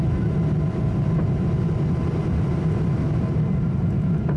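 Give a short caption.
Boeing 777-200ER cabin noise during takeoff and climb-out: the twin jet engines make a loud, steady roar through the fuselage.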